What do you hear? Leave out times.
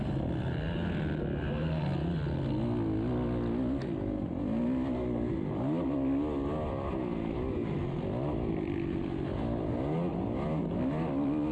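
Motocross bike engine heard close up from onboard, revving hard and dropping back over and over as the rider races.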